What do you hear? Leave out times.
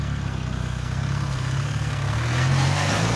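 Land Rover Discovery engine pulling the truck slowly up a rutted mud track, its note wavering up and down as the throttle is worked.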